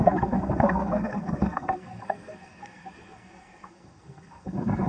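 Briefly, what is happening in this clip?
Scuba regulator breathing underwater.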